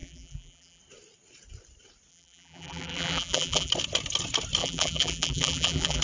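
Boiled potatoes knocking and rattling in a metal pot as the pot is shaken, a rapid, loud clatter that starts about two and a half seconds in after a quieter stretch.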